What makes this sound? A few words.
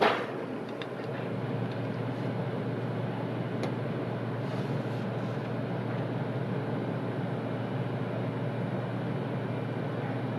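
kitchen equipment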